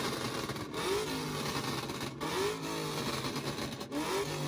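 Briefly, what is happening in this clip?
Car engine revved up repeatedly: about four quick rising revs, with a few short sharp cracks in between.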